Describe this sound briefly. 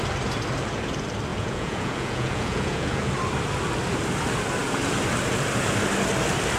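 Rushing, churning water of a river rapids ride channel swirling around the raft, with wind buffeting the microphone.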